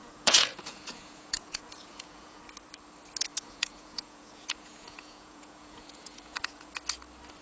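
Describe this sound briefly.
Scattered metal clicks and knocks from an antique Jones hand-crank sewing machine being handled, its slide plates and parts moved by hand.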